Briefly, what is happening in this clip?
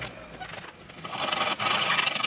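Hand saw cutting through a wooden block clamped in a vise, a rasping back-and-forth in several bouts with short pauses.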